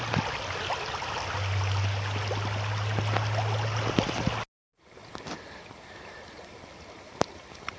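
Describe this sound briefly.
Shallow river water flowing and rippling over stones, a steady rush of water.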